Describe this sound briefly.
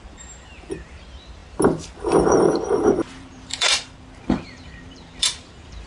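Small steel screw and coil spring clinking sharply against a glass jar and a plastic tray, a handful of separate clinks.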